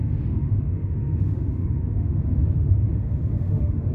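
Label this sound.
car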